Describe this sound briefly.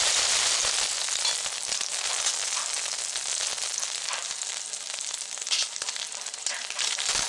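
Hilsa fish pieces frying in hot oil in a kadai: a steady, loud sizzle.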